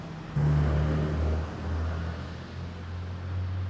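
A motor vehicle engine running nearby: a low, steady hum that turns suddenly louder about half a second in, then eases back.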